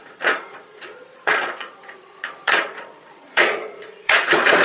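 Draper straight-cut tin snips cutting thin stainless steel sheet: a crunching snip about once a second, then a sharp click about four seconds in and a quick run of short snips near the end.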